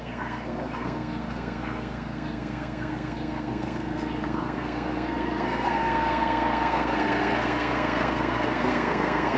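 A motor running steadily, with a constant hum that grows gradually louder.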